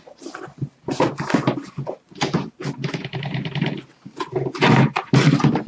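Cardboard shipping case and shrink-wrapped boxes of trading cards being handled: irregular rustling, scraping and light knocks as boxes are slid out of the case and set down on a stack, louder near the end.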